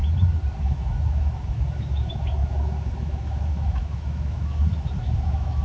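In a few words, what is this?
bird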